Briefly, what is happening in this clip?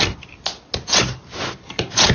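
Clear glitter slime being pressed and squeezed by hand in a plastic tub, giving a run of irregular wet pops and crackles.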